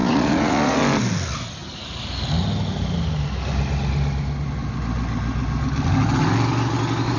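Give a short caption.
Twin-turbo Pontiac GTO V8 idling.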